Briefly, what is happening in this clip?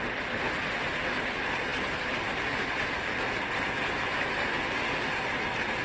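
Heavy rain falling on a flooded street: a steady, even hiss of rain on standing water.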